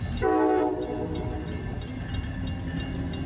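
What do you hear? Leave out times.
Amtrak train's horn sounding the grade-crossing signal: long, long, short, long, a chord of several tones.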